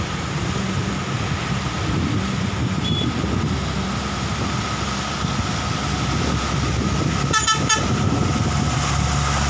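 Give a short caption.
Road traffic on a bridge: a steady rumble of heavy trucks with horn toots.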